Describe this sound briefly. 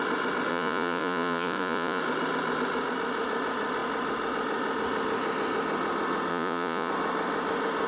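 Radio-controlled scale truck running steadily, its simulated diesel engine sound mixed with drive noise.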